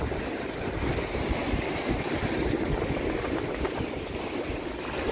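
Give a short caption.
Wind buffeting the microphone over the wash of waves breaking on the shore, a steady rushing noise with a fluctuating low rumble.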